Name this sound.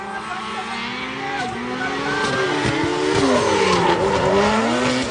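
drift car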